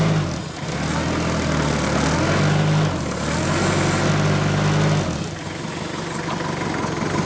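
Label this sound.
forklift engine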